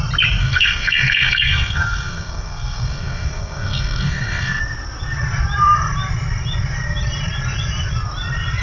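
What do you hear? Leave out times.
Birds calling over a farm field.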